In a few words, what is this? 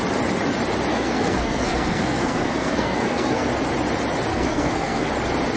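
hail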